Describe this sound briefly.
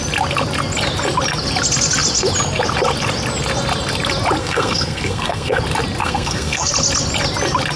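Water trickling and splashing steadily into a small fish pond from a bamboo pipe and water wheel, set up to oxygenate the water.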